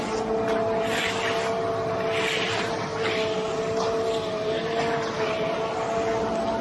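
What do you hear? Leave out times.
Concrete conveyor truck running steadily, its engine and belt making an even-pitched drone. Scattered scrapes and knocks come from a rake and a hand edger working wet concrete.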